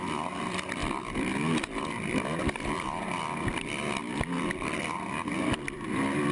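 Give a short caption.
Kawasaki KFX450R racing quad's single-cylinder four-stroke engine running hard, its pitch rising and falling continuously as the throttle works. It is heard from a helmet-mounted camera, with wind rush and frequent knocks.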